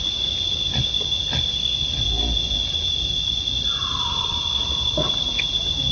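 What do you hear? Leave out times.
Insects droning steadily on one high note.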